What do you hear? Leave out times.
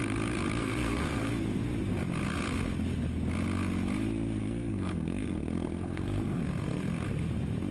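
Race quad's engine heard onboard at race pace, revving up and down continuously as the rider accelerates, shifts and backs off.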